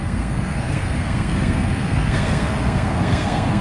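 A steady, low rumble of a vehicle engine running, with an even outdoor noise haze over it.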